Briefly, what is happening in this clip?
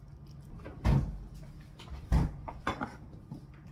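Kitchenware being handled: three sharp knocks as a stainless steel pot and its lid are moved on the counter.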